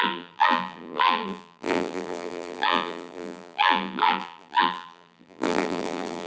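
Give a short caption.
Small dog barking repeatedly in short, sharp barks, about a dozen of them, after a brief silence.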